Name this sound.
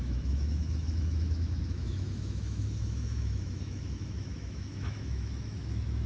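freight train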